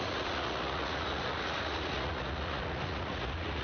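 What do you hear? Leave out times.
Boeing 737-800 BBJ2's CFM56-7B turbofan engines spooling up to takeoff thrust.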